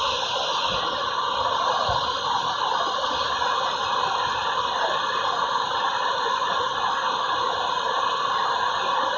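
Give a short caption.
Courtallam waterfall in heavy flood flow, the water crashing down the rock face in a steady, unbroken rush.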